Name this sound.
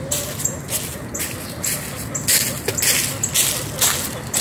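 footsteps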